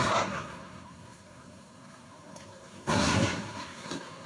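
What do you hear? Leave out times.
Excavator tumbling down a rock cliff: rumbling of falling rock and debris.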